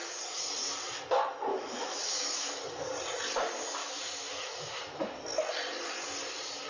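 Brake-shoe lining grinding machine running: a steady rasping hiss of the friction lining being ground as the shoes are carried through on its chain feed conveyor. A few sharp clinks come as metal brake shoes are set onto the conveyor.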